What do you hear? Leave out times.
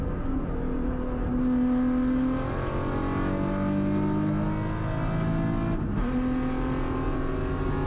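BMW S52 inline-six, fitted with an M50 intake manifold and a straight-piped race exhaust, heard from inside the stripped cabin of an E36 M3 race car on track.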